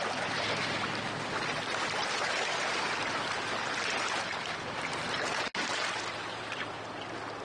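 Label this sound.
ship wake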